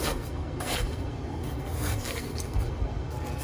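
A knife cutting into watermelon flesh: several short scraping strokes.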